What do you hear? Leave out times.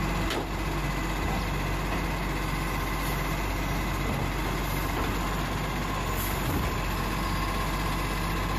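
Side-loader garbage truck's diesel engine running steadily with a hydraulic whine as its automated arm grabs, lifts and tips wheelie bins.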